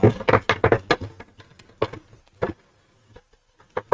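A man's voice trailing off in the first second, then a few faint scattered taps and clicks of hands handling the model ship and its foam packaging, with near silence between them.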